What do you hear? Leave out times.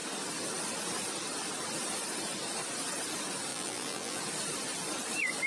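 Steady rush of running water.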